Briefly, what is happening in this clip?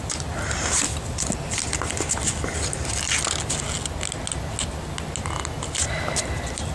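Stiff index card being folded and creased by hand: irregular crisp crinkles and short clicks of the card.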